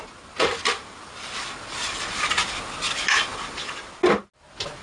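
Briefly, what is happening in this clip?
Metal hoops being knocked down onto the wooden staves of a barrel-style lampshade with a hammer and a wooden hoop driver: a run of irregular sharp wooden knocks, some with a brief metallic ring, mixed with hoop-on-wood scraping.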